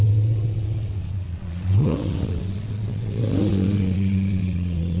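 Supercar engines idling in a slow-moving queue, a steady low drone, with two sharp throttle blips whose pitch rises quickly: a loud one about two seconds in and a smaller one about a second and a half later.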